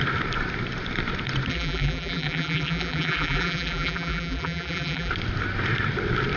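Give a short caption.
Snowboard sliding through deep powder snow: a steady, quiet hiss of snow with many small crackles and knocks.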